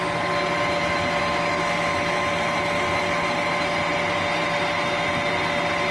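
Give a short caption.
Manual metal lathe running under power while turning down a tough bar to diameter: a steady machine whine with several held tones over the hiss of the cut.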